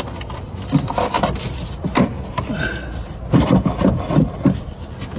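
Hard plastic air filter housing cover and its metal latch clips being handled and pushed: scattered sharp clicks and knocks, the loudest about two seconds in, with a cluster of knocks around three and a half seconds in, and light rubbing of plastic.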